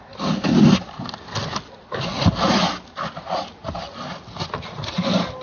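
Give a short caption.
Dry rustling and scraping.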